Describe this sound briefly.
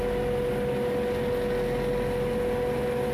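Ferry boat engine running steadily while under way: a constant drone with a steady whine over it, unchanging throughout.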